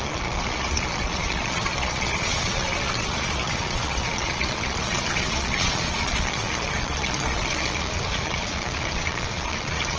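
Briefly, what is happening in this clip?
Steady outdoor background hiss with a low rumble and a faint steady high tone, broken by a few faint clicks.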